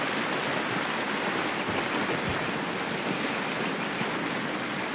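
Heavy rain falling steadily, a dense, even hiss of water.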